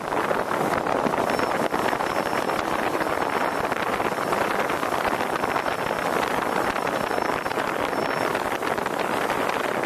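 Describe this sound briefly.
Wind and road noise on a camera mounted on the roof of a moving MPV: a steady, even rush of air and tyres at speed.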